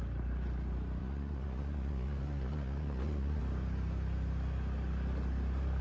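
Motor vehicle on the move: a loud, steady low rumble of engine and road noise that grows slightly louder toward the end.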